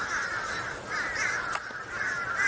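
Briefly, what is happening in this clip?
A large flock of crows cawing all at once, a dense, unbroken chorus of overlapping caws: the alarm racket of crows mobbing a bald eagle.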